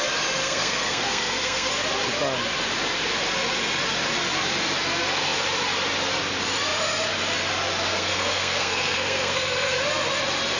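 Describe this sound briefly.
Several 1/8-scale RC truggies racing together, their motors revving up and down continuously as they go round the track, with people's voices in the background.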